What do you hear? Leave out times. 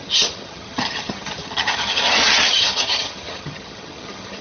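Kittens wrestling and scrabbling on blankets.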